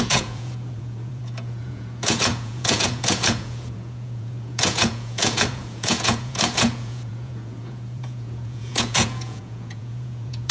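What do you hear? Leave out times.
1953 Royal Quiet De Luxe portable typewriter being typed one-handed.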